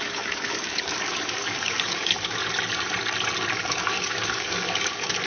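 Water pouring and churning in a plastic feeder tub, steadily washing sand down into a Gold Cube gold concentrator fed by a recirculating pump, with a faint steady hum underneath.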